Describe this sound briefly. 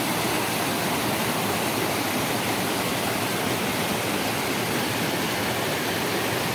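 Water pouring over the steps of a low concrete weir in a stream: a steady, even rush of falling water.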